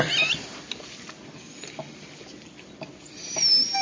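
Newborn pit bull puppy giving a short high squeak just after the start, then faint wet clicks as the mother dog licks it. Near the end comes a thin high squeal, and a whine that starts to fall in pitch.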